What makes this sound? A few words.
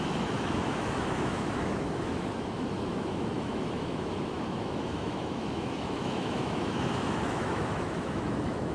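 ocean surf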